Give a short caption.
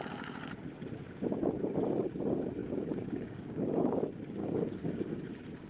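Walking-tractor engines pulling loaded rice trailers through deep mud.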